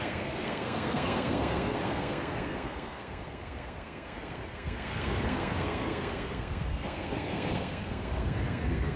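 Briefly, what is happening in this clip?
Small waves washing up onto a sandy beach and over rocks.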